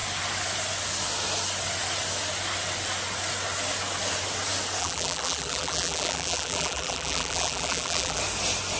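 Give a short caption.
High-pressure water jets from a truck-wash nozzle arm blasting the underside of a cement mixer truck: a steady, loud hiss of spray.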